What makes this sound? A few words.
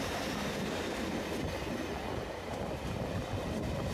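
passenger train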